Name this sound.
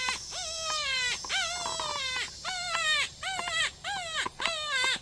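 predator call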